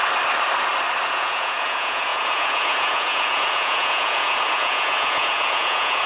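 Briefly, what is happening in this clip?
Piko V 200 model locomotive and its train running on the model railway track: a steady mechanical rattle of wheels and running gear that stays even throughout.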